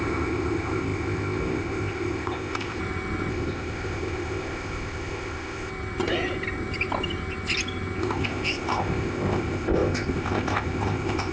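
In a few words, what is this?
court ambience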